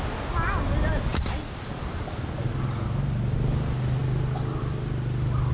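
A slingshot shot: one sharp snap about one and a half seconds in. A steady low hum follows from about two and a half seconds on.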